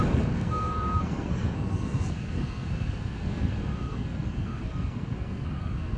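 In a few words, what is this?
bulldozer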